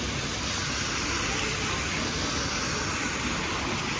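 Steady city street ambience in the rain: an even hiss of rain and traffic on wet roads, with low engine noise underneath and no single event standing out.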